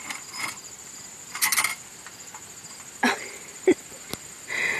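Steady high-pitched insect trilling with a fine, even pulse, broken by a few short clicks and knocks, the loudest about three and four seconds in.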